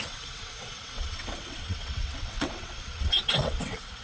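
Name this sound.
clatter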